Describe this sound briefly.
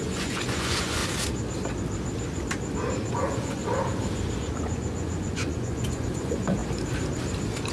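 Soft eating sounds, with chewing and a few sharp clicks of a fork, over a steady low rumble of wind.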